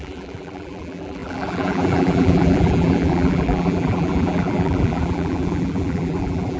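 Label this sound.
ocean waves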